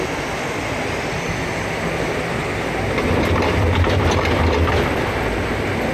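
Doppelmayr cabriolet lift running, with steady rushing noise, then about three seconds in a louder rapid clatter and low hum for about two seconds as the haul rope and cabin grips roll over a tower's sheave wheels.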